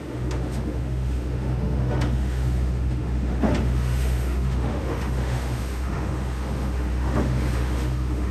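Motorboat engine running steadily with a low hum, with water rushing past the hull and waves slapping against it a few times. Wind buffets the microphone.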